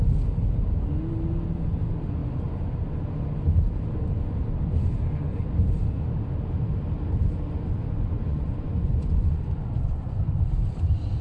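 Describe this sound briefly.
Steady low rumble of a car's tyres and engine on a highway, heard inside the cabin while driving.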